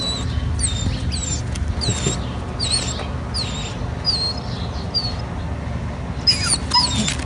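A bird chirping over and over, one short high chirp about twice a second, over a steady low hum. A couple of sharper sounds come near the end.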